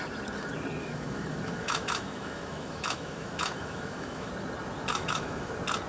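Camera shutters clicking seven times at uneven intervals, twice in quick pairs, over a steady faint background hiss.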